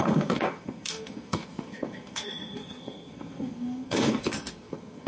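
Capehart TC-20 tube radio being switched on for its first test after recapping: a few clicks and knocks, a faint steady whistle about halfway through, then a sharp burst of noise with a brief high whistle about three and a half seconds in as the set warms up.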